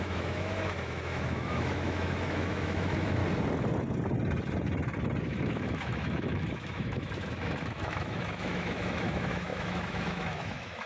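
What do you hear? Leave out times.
Sonalika DI 50 Rx tractor's diesel engine running as the tractor works through wet, muddy soil.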